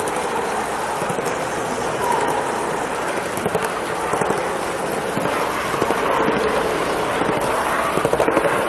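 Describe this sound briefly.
Gauge 1 live-steam 0-6-0 tank locomotive, two-cylinder with Joy valve gear and alcohol-fired, running on the track while hauling a rake of heavy wagons: a steady hiss with many small rapid clicks.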